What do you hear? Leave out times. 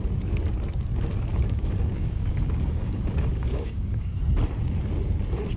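Nukeproof Mega 290 downhill mountain bike ridden over a rough trail: tyre noise and the rattle and clatter of chain and frame over bumps, with wind buffeting the action camera's microphone.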